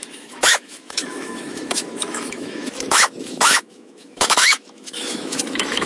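Short, sharp bursts of metal tool work on the rusty tractor gearbox: a hand-held driver with a socket extension on its bolts and tools scraping the metal. Four bursts come at uneven gaps, and the longest, near the end, rises in pitch.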